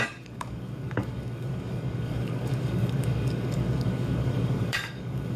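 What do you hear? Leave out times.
A serving utensil scooping baked creamy fettuccine alfredo out of a baking dish, clinking and scraping against the dish a few times.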